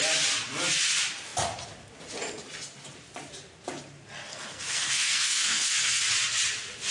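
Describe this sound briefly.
Hand sanding of a false ceiling.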